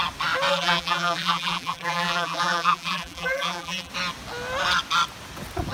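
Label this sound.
goose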